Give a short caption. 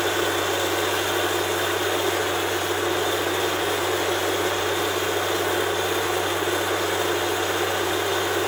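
Borewell drilling rig machinery running steadily, with a rattling, grinding noise.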